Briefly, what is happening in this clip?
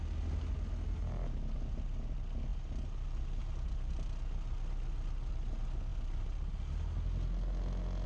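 Ford Model T's four-cylinder flathead engine running steadily as the car drives along.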